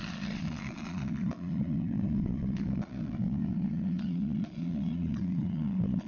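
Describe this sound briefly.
Fireworks display in full barrage: a dense, continuous run of bangs and crackling reports over a steady low hum.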